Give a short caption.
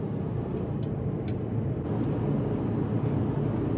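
Impact wrench hammering a nut onto a trailer axle's U-bolt, forced on over damaged threads.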